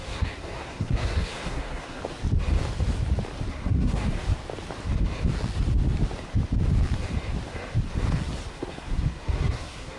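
Irregular rustling and soft low thumps of gloved hands and clothing as a fishing line is hauled in hand over hand through a hole in the ice, with a fish resisting on the end.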